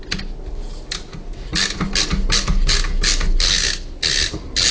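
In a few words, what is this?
screwdriver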